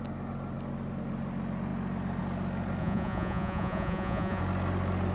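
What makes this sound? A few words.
tractor engine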